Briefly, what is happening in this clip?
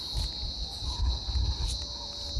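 A steady, high-pitched insect chorus shrilling without a break, under irregular low thumps and rumble.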